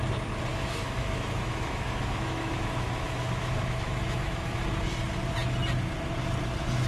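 John Deere 5080R tractor's diesel engine running steadily, a constant low hum with a few held tones and no change in speed.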